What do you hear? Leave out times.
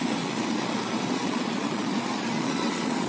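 Heavy diesel engines of a dump truck and a wheel loader running steadily, with a constant low hum.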